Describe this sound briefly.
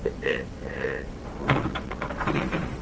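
An elderly woman sobbing.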